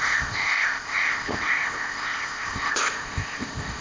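A single sharp shot from a Gamo Shadow 1000 .22 spring-piston air rifle, about three seconds in, as the first pellet is fired at the target. Under it a bird calls repeatedly, two or three calls a second, fading toward the end.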